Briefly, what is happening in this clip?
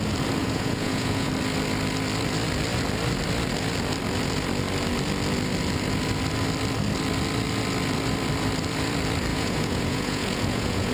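Dirt-track race car engine running hard at speed, heard from inside the cockpit, its pitch wavering up and down through the laps over a steady rushing noise.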